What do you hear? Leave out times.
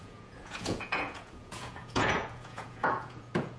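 Kitchen handling noises: about six short knocks and clunks of jars, dishes or cupboard fittings being moved and set down.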